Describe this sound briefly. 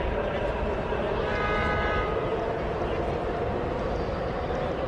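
Open-air background noise at a cricket ground: a steady hiss with faint distant voices and a wavering hum.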